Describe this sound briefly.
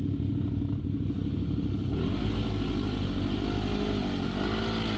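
CFMoto CForce 600 ATV's single-cylinder engine running and revving up and down over and over as it drives through mud, with its fitted aftermarket clutch kit. Its mud tires churn and throw mud.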